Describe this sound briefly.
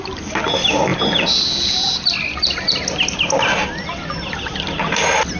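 Birds chirping in the background, with scattered clicks and knocks.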